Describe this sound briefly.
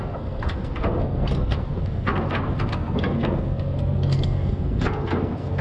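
A trawler's engine and deck machinery drone steadily while chain and steel rigging clank and knock as the trawl gear runs out over the stern, with the wake churning and wind buffeting the microphone.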